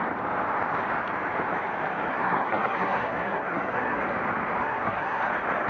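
Steady rushing road and wind noise of highway traffic heard from a motorcycle, with no distinct knocks or engine note.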